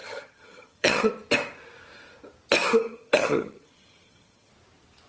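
A man coughing four times, in two pairs, after a soft breath or throat sound. It is a leftover cough from a sore throat that has not yet fully healed after the illness that cost him his voice.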